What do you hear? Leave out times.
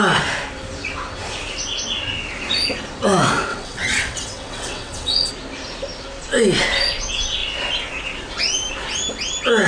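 A songbird's rapid, high chirping.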